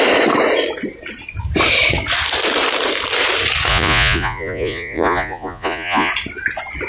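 Water sloshing and lapping against the stones at the bank's edge, swelling up twice in the first half and then dying down to small scattered ticks and drips.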